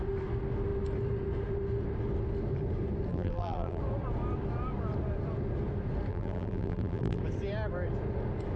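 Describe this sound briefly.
Wind rushing over an action camera's microphone on a moving bicycle, a steady roar with a constant hum underneath. A few brief chirps come through now and then.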